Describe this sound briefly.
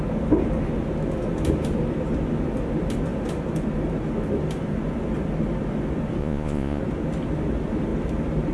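Chiba Monorail suspended train running along its overhead track, heard from inside the driver's cab: a steady low rumble with a few faint clicks.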